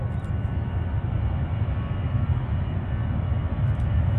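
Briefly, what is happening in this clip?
Jet engines of a taxiing twin-jet airliner running at low power: a steady low rumble with a faint whine that slowly grows louder.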